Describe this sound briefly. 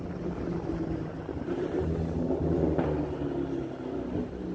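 Volkswagen Polo GTI's turbocharged 2.0-litre four-cylinder engine and exhaust under acceleration in an underground car park.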